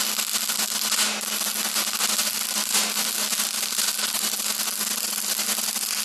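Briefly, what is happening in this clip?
MIG welding arc from a Miller wire-feed welder running 0.035 in. wire on a vertical-up weld in steel plate. It crackles and sizzles continuously, with a steady low hum underneath.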